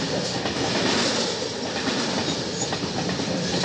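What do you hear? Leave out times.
Freight train of covered sliding-wall wagons, hauled by an FS E652 electric locomotive, passing slowly and close by: a loud, steady rumble of wheels on rail with rapid clacks over the rail joints.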